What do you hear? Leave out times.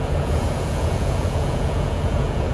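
The diesel engine of an NSWGR 44 class Alco-design diesel-electric locomotive runs steadily at low power with a deep, even drone that does not rev up or down.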